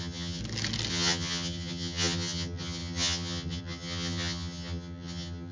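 Clear plastic parts bag crinkling on and off as plastic model kit sprues are pulled out of it, over a steady low hum.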